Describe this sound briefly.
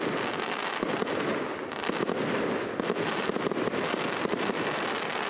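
Aerial fireworks shells bursting in a dense, continuous barrage of bangs and crackles.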